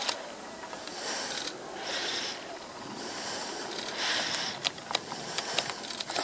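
A person breathing softly close to the microphone, one breath about every two seconds, with a few sharp clicks in the second half.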